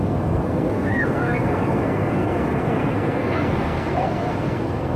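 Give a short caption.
Sea surf breaking and washing up a sandy beach, a steady rushing noise.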